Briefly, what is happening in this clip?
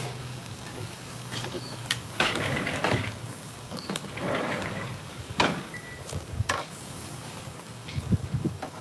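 Meat sizzling on a barbecue grill, with repeated sharp clicks of metal tongs as the pieces are turned on the grate.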